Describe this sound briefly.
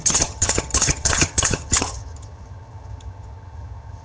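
A deck of tarot cards being shuffled by hand, in three runs of crisp rapid card clicks.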